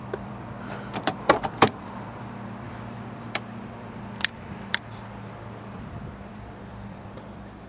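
The 1986 Opel Manta GTE's four-cylinder engine idling with a steady low hum. A cluster of sharp clicks comes a little after a second in, and two more around four and a half and five seconds.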